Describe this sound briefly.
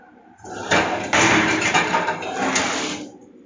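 Modular kitchen drawers, including a stainless-steel wire pull-out basket, being slid open and pushed shut by hand, with a string of sharp knocks as they close.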